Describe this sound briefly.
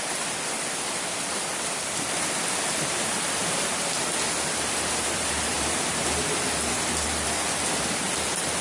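Steady rain falling on an umbrella, with scattered sharp ticks of single drops.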